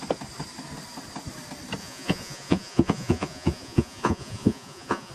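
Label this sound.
knocking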